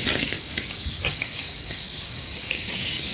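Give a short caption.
Insects keeping up a steady high-pitched drone, with small clicks and rustles as a mushroom is handled in leaf litter and trimmed with a knife.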